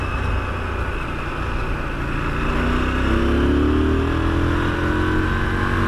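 KTM 990 Duke's twin-cylinder engine running under way, with a steady rush of wind and road noise. Around the middle the engine note climbs as the bike accelerates, then holds steady.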